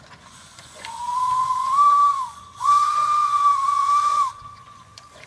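Steam whistle on a replica of William Hedley's 1813 Wylam locomotive sounding two long blasts, starting about half a second in, each a steady high tone that rises slightly at the start, with hissing steam behind it. A faint trace of the tone lingers briefly after the second blast.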